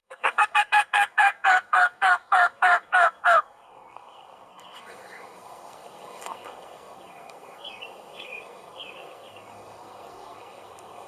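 A fast series of about fifteen loud turkey yelps, evenly spaced at roughly four to five a second, each note dropping in pitch at its end, lasting about three seconds. Afterwards only a quiet outdoor background with faint small-bird chirps.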